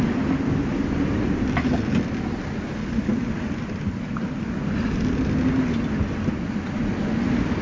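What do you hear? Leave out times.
Wind buffeting the microphone over water rushing and splashing past the hull and wake of a Vancouver 34C sailing yacht under way in a choppy sea: a loud, steady noise that swells and eases, with a few light clicks.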